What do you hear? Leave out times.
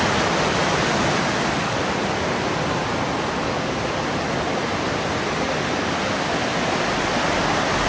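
A rocky mountain river rushing and cascading over boulders.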